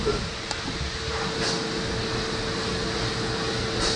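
Steady mechanical hum with a constant mid-pitched tone under it, and a couple of faint ticks in the first two seconds.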